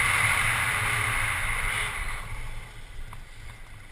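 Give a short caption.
Wind rushing over a GoPro and tyre noise on asphalt as a mountain bike descends a road at speed.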